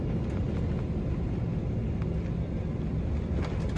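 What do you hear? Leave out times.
Cabin noise of a Boeing 777-300ER on its landing run, heard from a window seat beside the GE90 engine: a loud, steady rumble of engines and airframe rolling along the runway.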